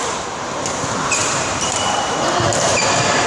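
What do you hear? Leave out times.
Badminton play in a large sports hall: irregular sharp racket strikes on a shuttlecock and short squeaks of court shoes on the floor.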